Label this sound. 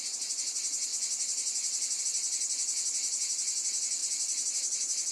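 insects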